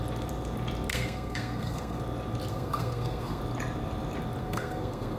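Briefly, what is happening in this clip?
Close-up mouth sounds of eating a deshelled seafood boil with corn.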